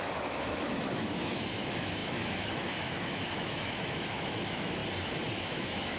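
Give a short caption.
A train approaching and running past on the rails.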